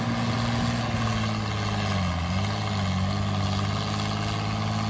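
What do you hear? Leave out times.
Pulling tractor's diesel engine running hard at steady high revs under load as it hauls the weighted sled.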